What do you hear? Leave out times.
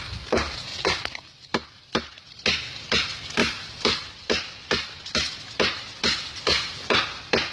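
Parang (machete) chopping into the rotten wood of a dead coconut palm trunk.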